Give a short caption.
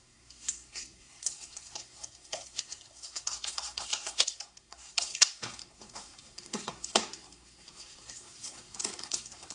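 Irregular clicks, knocks and rustling as gloved hands refit the air intake tube onto the throttle body and seat the intake parts during reassembly.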